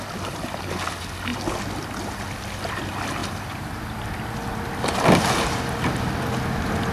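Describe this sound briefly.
Water splashing and sloshing around a Greenland kayak's hull and paddle as the paddler capsizes and rolls back up, with wind on the microphone.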